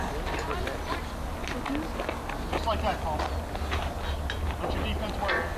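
Indistinct, distant chatter of voices from players and spectators around a ball field, with a few sharp clicks scattered through it.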